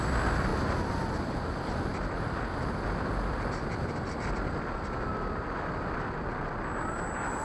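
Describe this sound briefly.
Radio-controlled model airplane in flight, heard from its onboard camera: a steady rush of wind over the microphone with the propeller running.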